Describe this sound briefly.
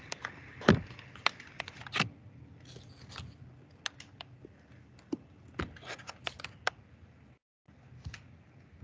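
Irregular keystrokes and taps on a computer keyboard, a few loud ones among quieter clicks.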